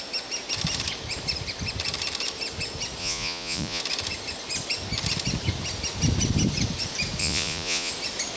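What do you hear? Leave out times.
Birds calling in woodland, short high chirping notes repeated over and over.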